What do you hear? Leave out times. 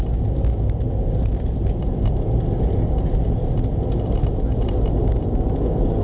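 Cabin noise inside a McDonnell Douglas MD-88 airliner rolling along the runway after landing: a loud, steady low rumble of the engines and wheels.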